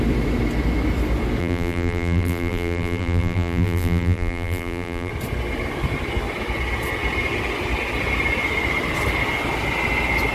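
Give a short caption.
Steady low rumble of a Kia Granbird tour coach's engine idling, with the hiss of the air conditioning, heard from inside the passenger cabin.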